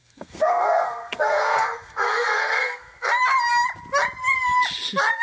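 A dog whining in a series of drawn-out, high-pitched cries, from about halfway through. Before that comes a rougher, noisier stretch.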